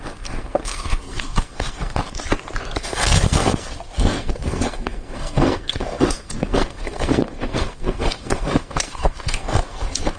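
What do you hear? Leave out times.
Blue-dyed frozen ice crunching close to the microphone.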